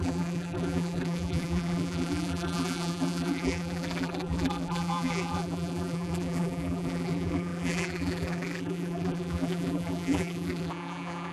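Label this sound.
truck engine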